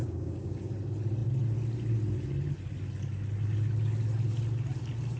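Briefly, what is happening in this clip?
Deep exhaust rumble of a vehicle with loud mufflers, rising and falling, with water pouring from a plastic watering can into a planter bucket.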